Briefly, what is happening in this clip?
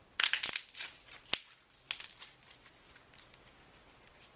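Hands squishing and stretching clear glitter slime, making crackling, popping clicks as trapped air bursts.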